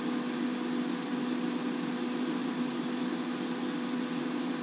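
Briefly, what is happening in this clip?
Auto Meter SB-5DT battery load tester holding a 330-amp load on a 12-volt AGM battery: its cooling fan runs with a steady whir and a steady low hum.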